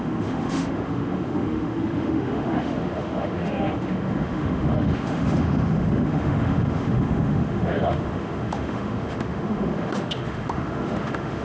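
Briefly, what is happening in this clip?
Tennis balls struck by rackets in a doubles rally.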